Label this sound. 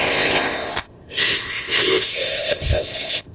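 hammer drill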